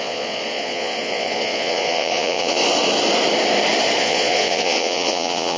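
Steady rain falling on grass and foliage, a continuous hiss that grows louder over the first half and then holds steady.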